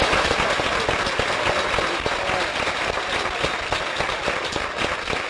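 Audience applauding, dense clapping that is loudest at the start and eases off slightly.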